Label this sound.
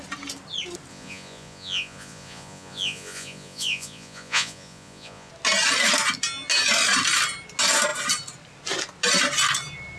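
spatula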